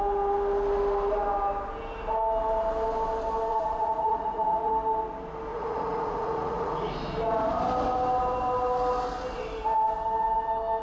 chome nezu, tokyo - street window
Tokyo, Japan, 12 November 2013, 11:17